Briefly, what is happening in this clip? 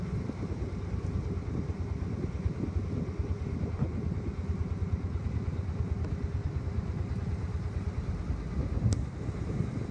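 Small river boat's engine running steadily under way, a low, fast, even chugging.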